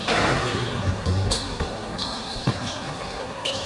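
Basketballs bouncing on a gym court with voices chattering in the background; the sound gets louder a moment after the start.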